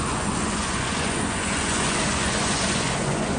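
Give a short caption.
Airbus AS350 AStar single-engine turbine helicopter running on the pad with a steady turbine and rotor hum.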